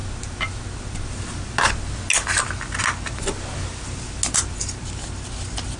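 A handful of sharp clicks and knocks from small plastic makeup containers being handled and set down on a table. The loudest comes about two seconds in, and a quick double click follows a couple of seconds later.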